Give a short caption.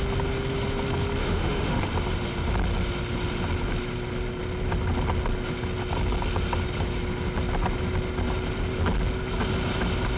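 Motorcycle engine running under way on a race track, with wind rushing over the helmet-mounted microphone.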